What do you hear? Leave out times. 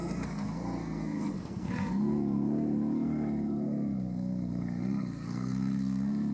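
Suzuki Samurai off-road trial truck's engine running under load, revving up and down over and over as it crawls through the course.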